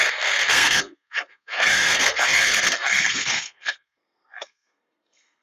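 Bajaj Pulsar 150's electric starter motor being run twice, a loud burst of about a second and then one of about two seconds. This is the harsh self-start noise that a damaged starter bush produces.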